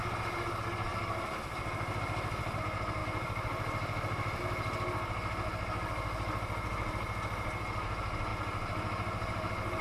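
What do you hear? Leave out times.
Ursus C-330M tractor's two-cylinder diesel engine running steadily under load, heard from inside the cab while it pulls a straw turner across the field.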